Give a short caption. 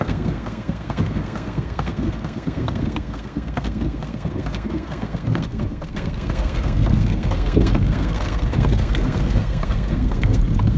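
Rain on a moving car heard from inside the cabin, mixed with a low road and engine rumble.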